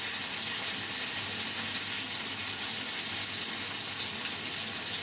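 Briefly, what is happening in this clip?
Bacon-wrapped burger patties sizzling in a hot frying pan, a steady hissing fry.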